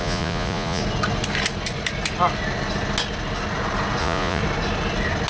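Several light, sharp metallic clinks between about one and three seconds in, over a steady low background noise.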